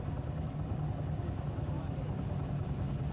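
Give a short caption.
A vehicle engine running steadily at idle: a low, even rumble.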